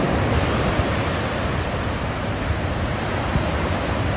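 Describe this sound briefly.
Ocean surf: waves breaking and foam washing up the shore in a steady, continuous wash of noise.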